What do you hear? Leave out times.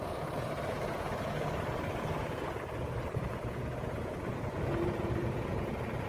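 Heavy diesel truck engine idling steadily, with wind on the microphone.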